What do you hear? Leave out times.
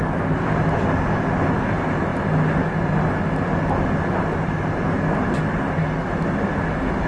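Express train running at high speed, heard from on board as a steady rumble and rush of wheel and track noise.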